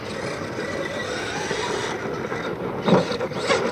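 Radio-controlled monster truck running on a dirt track, a steady motor and tyre noise. There is a sharp thump at the start and two more about three seconds in, as it bumps and lands.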